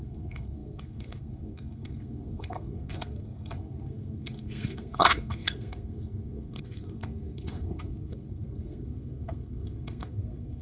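Baby vervet monkey suckling on a rubber bottle teat: soft, irregular sucking clicks and smacks, with one louder smack about halfway through.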